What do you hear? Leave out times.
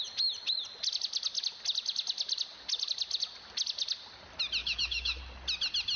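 Brown-chested jungle flycatcher (sikatan rimba dada coklat) singing rapid bursts of sharp, high, quickly repeated notes, the varied 'tembakan' (shot) phrases prized in masteran recordings.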